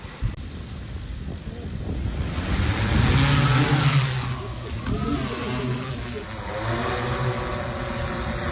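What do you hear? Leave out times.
Large multi-rotor crop-spraying drone's propellers and motors.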